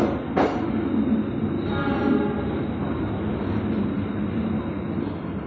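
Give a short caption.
Passenger train running on steel rails, heard from inside a coach: a steady rumble with wheels knocking over rail joints and points. It grows gradually quieter as the train slows for a station stop.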